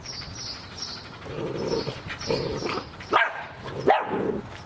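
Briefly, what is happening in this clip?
Seven-week-old puppies yipping and barking as they squabble over a raw chicken.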